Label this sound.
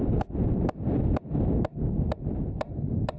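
hammer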